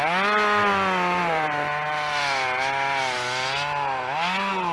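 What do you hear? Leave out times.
Chainsaw cutting through a limb, its engine pitch sagging and recovering again and again as the chain bites into the wood.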